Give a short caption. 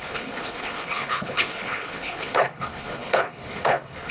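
Large kitchen knife chopping through a raw chicken on a round wooden chopping block.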